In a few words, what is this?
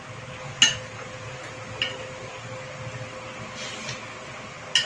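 cutlery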